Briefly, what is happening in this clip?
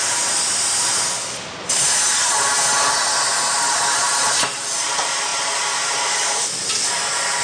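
Plasma torch cutting through steel tube: a loud, steady hiss that breaks off briefly a few times as the cut goes on.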